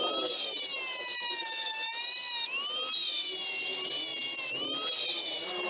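Flexible-shaft rotary tool grinding a slot into the metal housing of a 4x4 auto-locking hub at the retaining-ring groove. Its high whine wavers and sags in pitch as the bit cuts, and it dips briefly twice.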